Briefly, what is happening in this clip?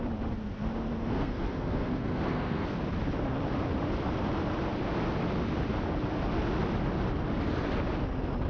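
Heavy wind buffeting on the microphone over a steadily running engine, whose drone drifts slightly up and down in pitch.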